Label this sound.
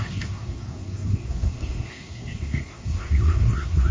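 water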